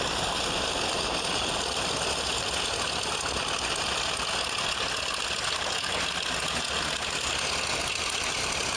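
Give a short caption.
Wright R-2600 radial engines of a B-25 Mitchell bomber running steadily as it taxis past at low power, a loud, even engine drone.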